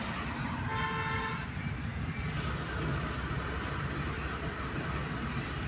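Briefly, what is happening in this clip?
Road and engine noise heard from inside a moving car on a highway.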